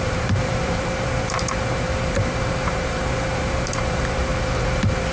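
Scattered computer mouse and keyboard clicks, about half a dozen single clicks spread over several seconds, one of them a quick double click, over a faint steady electrical hum.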